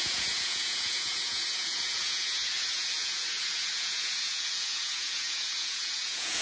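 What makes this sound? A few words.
steam locomotive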